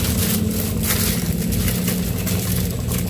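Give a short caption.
Pot of fish soup boiling hard on the stove.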